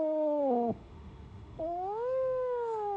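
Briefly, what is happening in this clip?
A cat yowling in long, drawn-out meows. A short call comes first.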